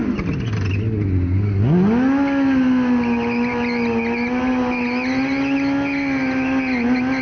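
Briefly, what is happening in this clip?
Sport motorcycle engine during a stunt run: quick revs up and down.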